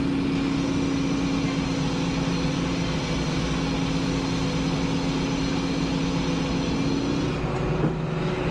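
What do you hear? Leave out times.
Circular sawmill running as its large blade saws through a white pine log on the carriage.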